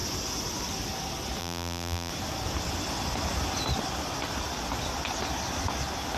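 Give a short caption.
Insects calling in a steady, high, even chorus.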